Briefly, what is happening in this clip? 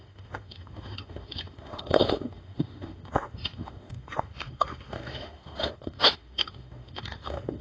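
Close-miked eating.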